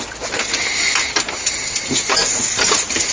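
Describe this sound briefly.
Yamaha Banshee's twin-cylinder two-stroke engine being kick-started cold: several kicks with short sputtering bursts.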